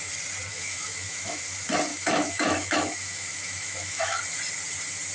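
Steel spatula stirring paneer cubes into simmering masala gravy in a steel pan, with a few sharp clinks and scrapes against the pan about one and a half to two and a half seconds in, over a steady sizzle.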